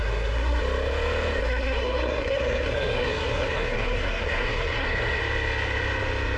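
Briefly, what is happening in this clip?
Motorcycle engine heard from on board, its revs rising and falling, over a low wind rumble.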